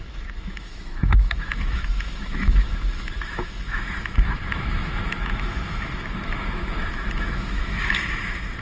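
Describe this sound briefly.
Snowboard riding through deep powder: a steady rush of wind and spraying snow on the pole-mounted GoPro's microphone, broken by occasional sharp knocks.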